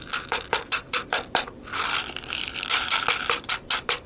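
Fingertip taps on a small hardwood pocket cajón (cajón de bolso) held with its sound hole turned upward, showing the timbre that position gives. Sharp, dry taps come about five a second, then a short pause with a faint hiss, then another run of quick taps near the end.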